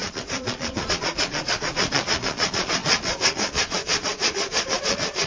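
Back saw (brass-backed tenon saw) cutting into pallet wood by hand in quick, even back-and-forth strokes, the rasp of the teeth repeating several times a second.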